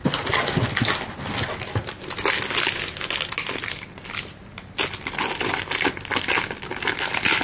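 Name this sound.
card pack wrapper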